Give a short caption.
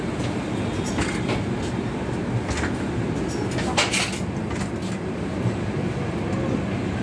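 Indian passenger train coach running slowly into a station, heard at its open doorway: a steady rumble of wheels on rail with scattered sharp clanks and rattles.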